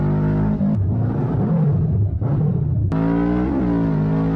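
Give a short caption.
Kawasaki Vulcan cruiser motorcycle engine running under way, its pitch rising and falling as the bike speeds up and changes gear.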